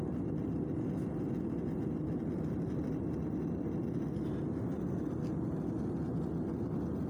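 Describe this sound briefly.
Steady low cabin drone of an Airbus A320-family jet airliner in cruise: engine and airflow noise heard inside the passenger cabin, even and unchanging throughout.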